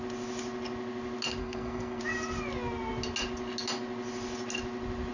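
A wrench on the crankshaft nut of an MG 1275 short block clicking and knocking as the engine is turned over by hand, a handful of separate clicks over a steady background hum. One short falling squeal comes about two seconds in.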